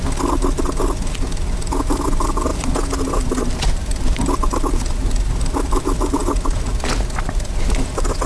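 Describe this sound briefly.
Jinhao x159 fountain pen's fine steel nib writing cursive on lined notebook paper: a soft scratching in short runs, word by word, with brief pauses and small ticks between them.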